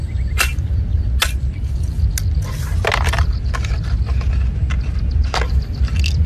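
Sharp clicks and crackles of a thin plastic drink bottle being handled and cut with a cleaver, about seven scattered through, the two loudest about a second and a half apart near the start, over a steady low rumble.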